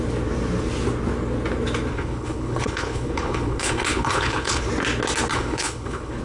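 Light clicking and rattling in two short spells, about three and a half and four and a half to five and a half seconds in, from a container of cosmetic glitter being handled and shaken.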